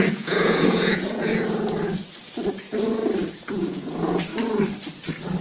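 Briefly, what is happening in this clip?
Puppies growling in play as they wrestle, a run of short growls with brief gaps between them.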